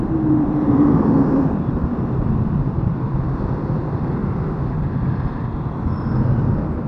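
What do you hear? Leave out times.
Motorcycle engine running while riding in traffic, with wind noise on the microphone.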